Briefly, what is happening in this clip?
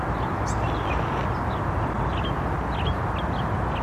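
Small birds chirping in the background.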